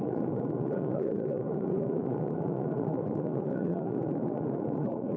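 A man's voice talking in Spanish, muffled and hard to make out under a loud, steady low noise from a poor-quality recording.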